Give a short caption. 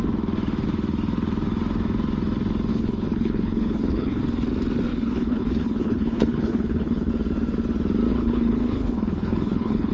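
Motorcycle engine running steadily while the bike is under way, its pitch dipping and rising slightly a few times, over a low rumble.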